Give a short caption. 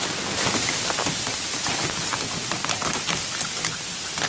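Steady hiss with no clear source.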